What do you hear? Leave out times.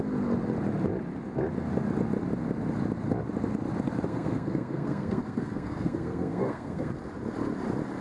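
Trials motorcycle engine blipped and revved in short bursts, its pitch rising and falling repeatedly as the bike picks its way up a rocky streambed.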